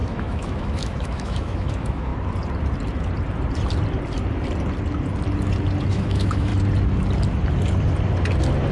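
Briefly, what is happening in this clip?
Seawater washing and gurgling among shoreline rocks over a low rumble, with scattered faint clicks.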